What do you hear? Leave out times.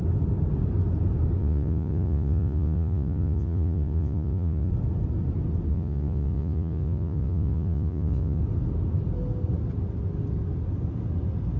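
Steady low rumble inside the cabin of an Airbus A321-231 in flight on approach: its IAE V2500 turbofans and the airflow over the fuselage.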